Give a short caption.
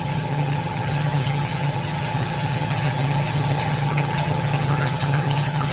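Tuna steaks in coconut sauce simmering in a frying pan, under a steady low hum.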